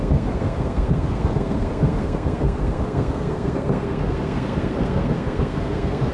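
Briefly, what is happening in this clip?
Boat running under way on a Mercury F200 four-stroke outboard.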